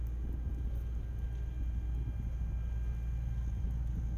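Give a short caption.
Wind buffeting the microphone over the steady drone of fire engines running.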